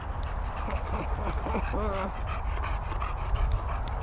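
Dogs panting while they play, with a short wavering vocal sound about two seconds in. A steady wind rumble runs on the microphone underneath.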